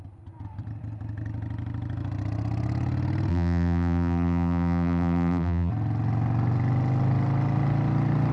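Air-cooled Evolution V-twin of a 1997 Harley-Davidson Sportster 1200 pulling away from a stop, its pitch and loudness climbing as it accelerates. About five and a half seconds in there is a brief dip as it shifts up, then the pitch climbs again.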